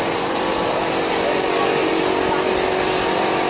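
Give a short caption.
Steady ambience of a busy open plaza: a constant machine-like hum under an even wash of noise, with faint crowd voices.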